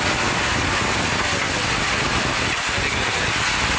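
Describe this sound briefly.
JCB backhoe loader's diesel engine running steadily close by.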